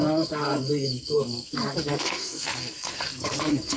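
A person's drawn-out voice for the first two seconds, then quick clicking and scraping as the blood, herbs and chopped ingredients are stirred in an aluminium bowl. A steady high chirring of crickets underneath.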